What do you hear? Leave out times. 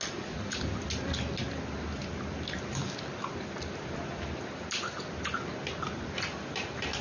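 Close-miked chewing and biting of crisp unripe mango slices: an irregular run of sharp crunches and wet mouth clicks.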